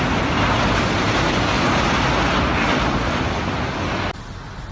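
Strong wind buffeting the microphone over churning harbour water, a loud, even rushing noise with a low rumble. It cuts off suddenly about four seconds in, leaving a quieter rumble.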